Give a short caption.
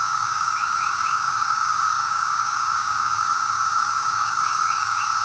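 Chorus of 17-year periodical cicadas: a loud, steady, unbroken drone with a thinner high hiss above it.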